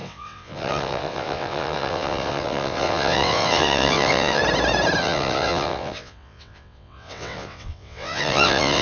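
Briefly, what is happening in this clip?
Custom six-wheel-drive RC tow truck's electric motor and gear drivetrain whining as it crawls over rocks.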